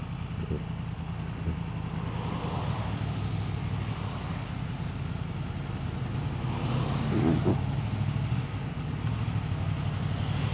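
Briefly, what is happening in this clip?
Yamaha MT-10's crossplane inline-four, fitted with an Akrapovic exhaust, running at low revs in slow traffic. Its note rises and falls gently.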